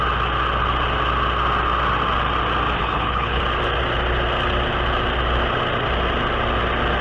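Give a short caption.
Biplane's piston engine running steadily in flight, mixed with rushing airflow over the on-board camera's microphone.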